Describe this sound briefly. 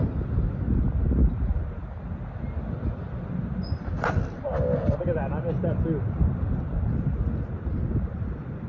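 ASA Monsta TruDOMN8 slowpitch softball bat striking pitched softballs.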